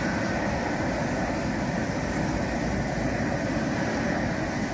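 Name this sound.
road traffic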